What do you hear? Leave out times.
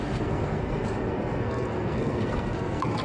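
Water lapping and gurgling around a kayak hull.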